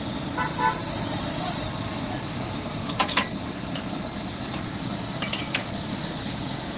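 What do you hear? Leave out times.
Street-food stall noise: a steady low rumble of traffic and a constant high whine.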